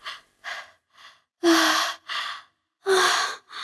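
A person's gasping breaths and sighs: about six short breathy bursts, two of them longer voiced sighs, with short silences between.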